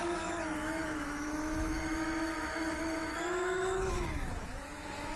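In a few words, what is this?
drone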